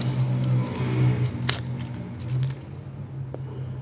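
Paper sticker packet being torn open and the stickers pulled out by hand: crinkling and rustling with a sharp crackle, over a steady low hum.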